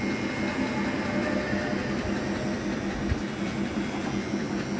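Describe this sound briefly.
Cordless T-blade hair trimmer buzzing steadily as it edges a hairline.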